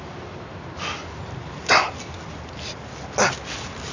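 A man breathing out sharply in short, noisy huffs, the loudest about two seconds in and another about three and a half seconds in.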